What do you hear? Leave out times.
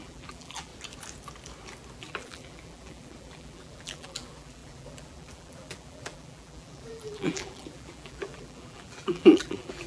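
A person chewing and biting food close to the microphone, with many small wet mouth clicks.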